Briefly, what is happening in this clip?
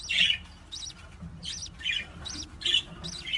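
A pair of budgerigars chattering in many short, quick chirps that keep coming throughout.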